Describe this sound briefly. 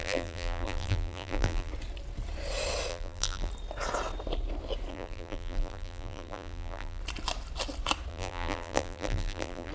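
Close-up mouth sounds of someone eating fried rice and Manchurian with her hand: chewing with many short wet clicks. Between bites, fingers squish and mix rice on a steel plate.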